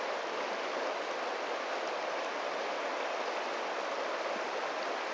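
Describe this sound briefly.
A shallow mountain river running over rounded cobbles and small riffles, a steady even rush of water.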